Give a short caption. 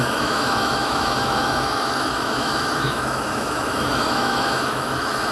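Small handheld heat gun running steadily, a constant hiss of blown hot air used to dry gesso-soaked tissue paper.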